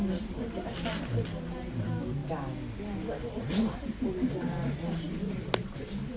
Kaiser-Wilhelm-Platz, Berlin, Deutschland - Hall
inside the Free Masons'Guild Hall, bodywork training session about to begin